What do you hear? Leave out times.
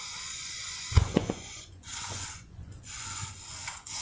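Small toy battle robots rattling mechanically, with scattered plastic clicks and knocks.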